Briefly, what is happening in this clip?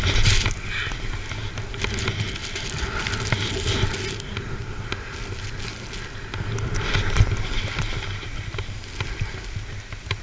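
A snowboard sliding and carving over snow, the board scraping louder in swells, with wind rumbling on the GoPro's microphone.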